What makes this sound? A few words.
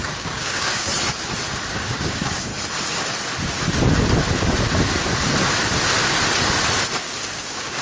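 hail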